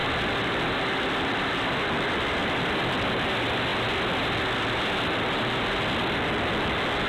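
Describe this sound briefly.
Radio-controlled Tiger Moth model biplane in flight, heard from the camera riding on the plane: its motor and propeller with wind rushing over the microphone make a loud, steady roar with a faint constant hum under it.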